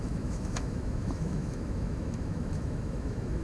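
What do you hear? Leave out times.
Airbus A380 cabin noise on approach: a steady rumble of the engines and the air rushing past the airframe, with the flaps out.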